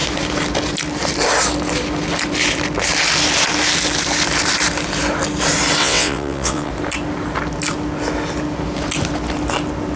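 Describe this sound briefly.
Close-miked eating sounds: biting and chewing chicken pieces, with many small wet clicks and smacks.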